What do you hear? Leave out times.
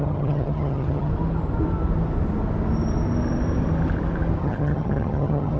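Midtown street traffic heard from a moving scooter: a steady rumble of engines and tyres.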